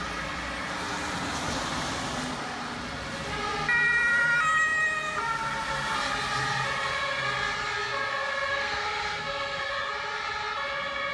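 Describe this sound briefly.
Two-tone sirens of several German fire service vehicles, the high and low notes alternating steadily, with more than one siren sounding at once and out of step.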